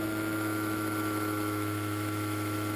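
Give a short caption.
Motor and propeller of a radio-controlled flying wing, heard from a camera on board.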